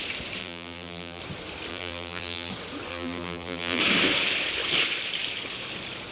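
Hot tub water sloshing and splashing as a man moves about in it, with a louder splash about four seconds in.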